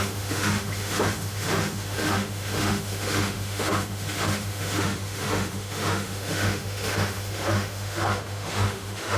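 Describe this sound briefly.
Hoover WDYN 11746 PG8 washer-dryer spinning with an empty drum: the inverter motor drives the drum pulley through the belt, giving a steady hum under a regular pulsing rhythm. The inverter motor runs quietly.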